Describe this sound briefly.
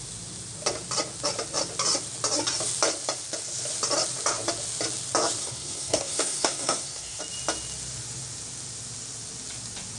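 Diced vegetables frying in oil in a wok, with a steady sizzle.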